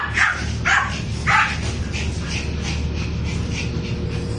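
Dogs play-barking while romping: four sharp barks in the first second and a half, then fainter short yips, over a steady low hum.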